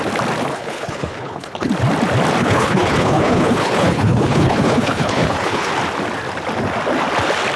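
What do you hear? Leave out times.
Water splashing and churning as an inflatable kayak is thrown about and upset in shallow sea water.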